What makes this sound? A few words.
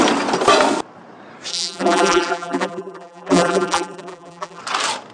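motor scooter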